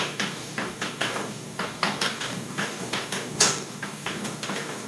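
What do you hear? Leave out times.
Chalk writing on a chalkboard: quick, irregular taps and scratching strokes as the letters are drawn.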